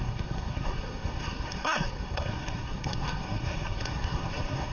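Steady rush of wind and water around a four-person racing canoe being paddled hard. A short shout comes about two seconds in, and single sharp knocks follow shortly after and again near the end.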